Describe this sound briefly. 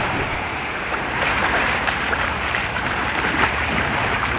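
Small surf breaking and washing up a shallow sandy shore.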